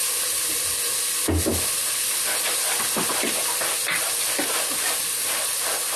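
Chopped onions sizzling softly in a saucepan, the heat turned down so they soften without caramelizing. A few light clinks and knocks, the loudest about one and a half seconds in.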